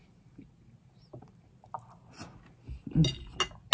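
Close-up mouth sounds of someone chewing a soft mouthful of mashed potato, gravy and peas, faint at first. A few sharper clicks and a soft thud come near the end, the loudest click just before the end.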